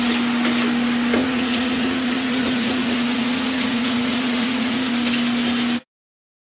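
Hand sanding the cherry-finished top of a wooden side table with medium-grit sandpaper: a scratchy rubbing hiss, in distinct back-and-forth strokes at first and then steadier, over a steady low hum. It cuts off abruptly about five and a half seconds in.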